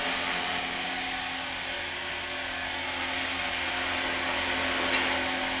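Align T-Rex 450 V2 electric RC helicopter hovering: a steady, unchanging whine from its motor and spinning rotors.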